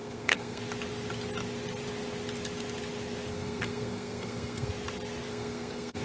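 Handling noise: a few sparse small clicks and taps as a thin metal rod and small parts are worked against a small instrument case and set down on the desk, the sharpest click just before half a second in. A faint steady hum runs underneath.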